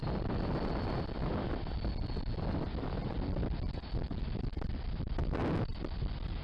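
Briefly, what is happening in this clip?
Wind buffeting the camera's microphone: a loud, steady rumble, with ocean surf breaking on the beach beneath it.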